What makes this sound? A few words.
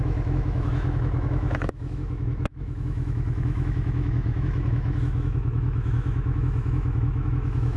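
motorcycle engine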